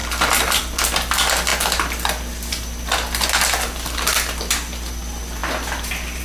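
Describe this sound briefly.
Plastic pouch of sliced mushrooms crinkling as it is squeezed and emptied into a wok of spaghetti sauce.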